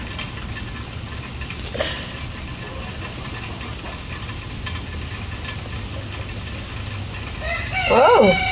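Low background noise with a faint knock about two seconds in, then near the end two short pitched calls, each rising and then falling in pitch.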